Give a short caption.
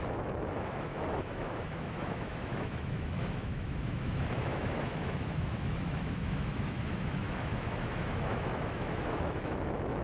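Dense wind noise buffeting the microphone of a camera mounted under the wing of an Ikarus C42 microlight in flight, with the aircraft's engine and propeller running underneath. The rush eases briefly a few times.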